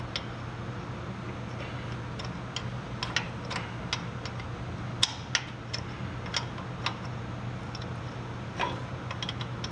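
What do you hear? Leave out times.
Sharp metal clicks and clinks of a wrench working the nut on a tractor's rear brake linkage rod, scattered and irregular.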